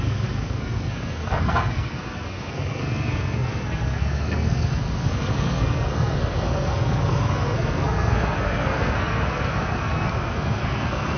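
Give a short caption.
Road traffic at a junction: a steady low rumble of motorbike and car engines.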